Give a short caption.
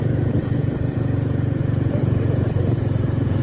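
Motorbike cruising at a steady speed, heard from the pillion seat: an even engine hum with rushing road and wind noise.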